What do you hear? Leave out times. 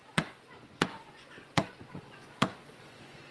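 A wood chisel chopping out a notch in old railway-sleeper timber.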